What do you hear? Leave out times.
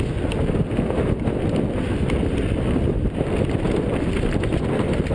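Wind rushing over the microphone on a downhill mountain bike at speed, with the tyres rumbling over dirt and rocks and scattered knocks and rattles from the bike.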